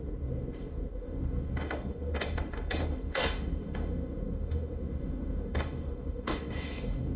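Scattered light clicks and taps of a BMS circuit board and its small screws being handled and fitted onto a battery case's front panel by hand and screwdriver, with one sharper knock about three seconds in.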